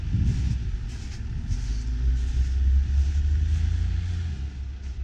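Engine of an off-road 4x4 running at a distance, a low steady rumble that eases off near the end.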